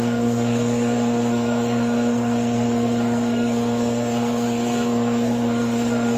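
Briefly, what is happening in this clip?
Husqvarna 580BTS backpack blower's two-stroke engine running steadily at full throttle while blasting snow.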